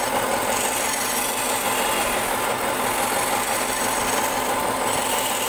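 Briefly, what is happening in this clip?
Wood lathe running while a hand-held turning tool cuts into a spinning wooden vase blank: a steady scraping hiss of shavings over the machine's running noise.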